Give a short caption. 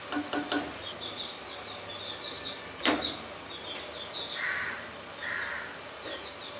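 Onion-tomato masala sizzling in a pressure cooker while it is stirred, the utensil clicking and scraping against the pot.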